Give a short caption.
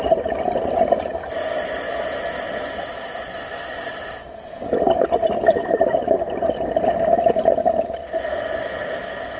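Scuba diver breathing through a regulator underwater. A thin hiss on each inhale alternates with a loud bubbling rush of exhaust bubbles on each exhale, in a slow steady cycle of about five breaths.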